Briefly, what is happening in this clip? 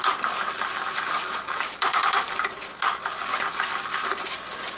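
Undercover Mouse motorized cat toy running: a steady whirr from its motor hub.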